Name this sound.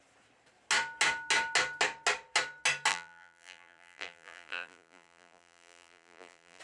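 hammer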